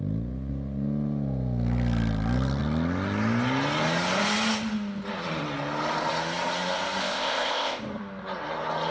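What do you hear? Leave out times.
Honda Civic Type R FK8's turbocharged 2.0-litre four-cylinder through an Fi Exhaust valvetronic catback with catless downpipe.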